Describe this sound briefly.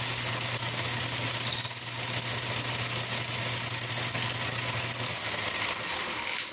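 A few light handling clicks.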